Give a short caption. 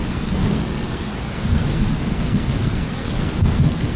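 Thunderstorm: steady rain hiss with rolling thunder.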